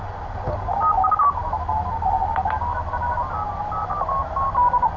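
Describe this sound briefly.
Morse code (CW) on the 20 m amateur band, heard through a cheap HF QRP SDR transceiver's small speaker: keyed beeps in rapid dots and dashes.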